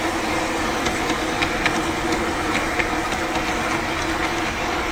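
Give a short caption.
Model garden-railway train running, heard from a camera riding on it: a steady hum of the electric drive and gears, with short clicks at irregular intervals from the wheels on the track.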